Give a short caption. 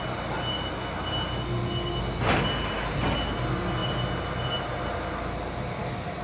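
Machine-shop ambience.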